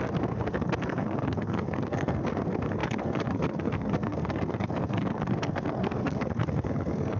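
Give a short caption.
Steady rush of wind buffeting the microphone of a camera carried on a moving two-wheeler, with vehicle and road noise underneath.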